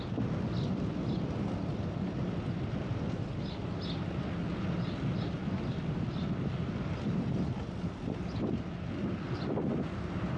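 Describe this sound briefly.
Wind buffeting the microphone during a bicycle ride, over a steady low rumble.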